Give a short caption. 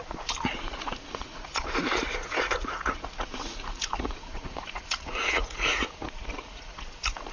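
A man chewing cooked pig leg and rice, close to the microphone: irregular wet smacks, lip clicks and chewing noises.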